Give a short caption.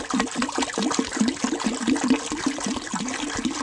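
A gallon jug of water is poured by hand into the empty tank of a 1970 American Standard Cadet toilet, splashing.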